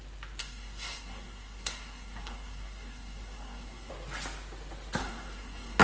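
Tins and a glass jar being handled and set down on a stainless steel worktop: scattered light clicks and knocks, with a louder knock near the end, over a steady low hum.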